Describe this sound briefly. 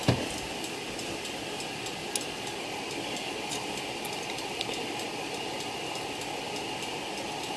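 Light clicks and knocks of a brass clock movement being handled.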